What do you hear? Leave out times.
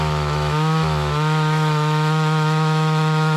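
Two-stroke chainsaw running at low revs.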